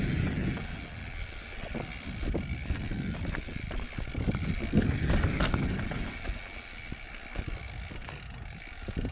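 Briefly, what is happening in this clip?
Mountain bike coasting down rough rock: the rear hub's freehub ratchet buzzing.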